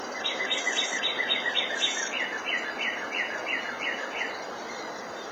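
A songbird singing faintly: a run of quick, repeated down-slurred whistled notes, about four a second, in two series over about four seconds, against a steady faint hiss.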